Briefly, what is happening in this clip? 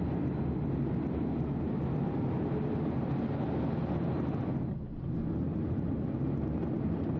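Steady machinery noise from a running cereal flakes processing line: a loud, constant hum and rumble of motors and conveyors.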